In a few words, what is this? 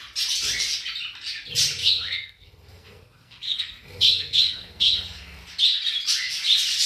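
pet bird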